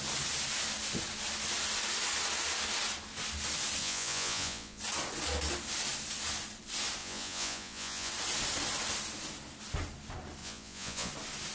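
Thin plastic packaging bag crinkling and rustling in irregular surges as a microwave oven is worked out of it, with a few dull knocks.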